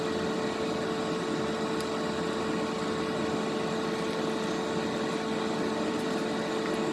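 Steady hum with one constant mid-pitched tone over a faint hiss, unchanging throughout; no distinct handling sounds stand out.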